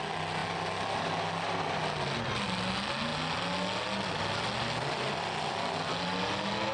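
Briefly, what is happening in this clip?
Demolition derby cars' engines running hard together, several engines revving up and down in pitch over each other as the cars ram and manoeuvre.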